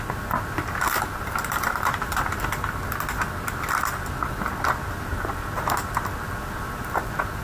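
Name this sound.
plastic stamps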